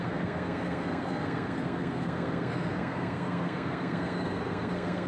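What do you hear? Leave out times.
Schindler glass passenger lift travelling down between car-park levels: a steady hum with a constant low tone under general background noise.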